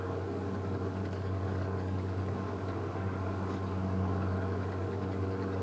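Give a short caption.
Light helicopter in flight: a steady drone of engine and rotor with a strong low hum.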